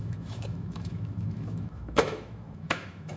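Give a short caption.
A steady low hum with sharp knocks over it.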